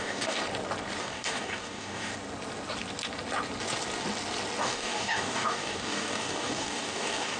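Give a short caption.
Stir-fry sizzling in a steel wok while a metal spatula tosses it.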